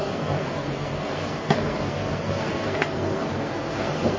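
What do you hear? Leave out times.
A metal spoon stirring thick mung bean soup in a stainless steel pot, scraping through the soup and now and then clinking against the pot, over a steady hiss.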